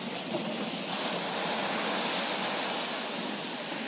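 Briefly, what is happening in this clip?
Small waves breaking and washing up a sandy beach, the surf swelling louder and easing off several times.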